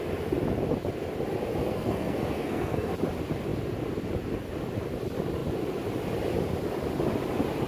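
Strong ocean surf: waves breaking and foaming up the sand in a steady rush.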